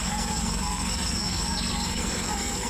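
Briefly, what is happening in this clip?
Insects trilling steadily at a high pitch, with scattered short bird chirps.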